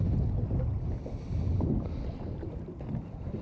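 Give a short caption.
Wind buffeting the microphone over choppy sea, a steady low rumble, with water sloshing against a small boat's hull in washes of hiss that come and go.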